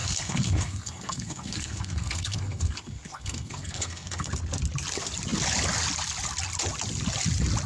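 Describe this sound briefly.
Wind buffeting the microphone and water slapping against a small wooden outrigger canoe, with sharp irregular knocks and clicks throughout as a hand longline is hauled in and fish are taken off it.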